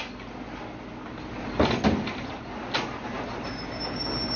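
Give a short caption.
Mini excavator's engine running steadily with its hydraulics working, as its demolition grapple drops and knocks broken debris into a dump truck's steel bed: repeated clanks and thuds.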